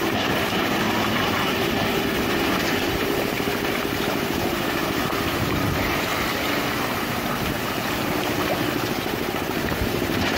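A boat engine running steadily, a low drone with a fine even pulse, with wind on the microphone.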